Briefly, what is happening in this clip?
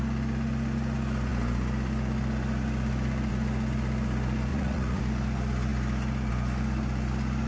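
John Deere 450's diesel engine idling steadily.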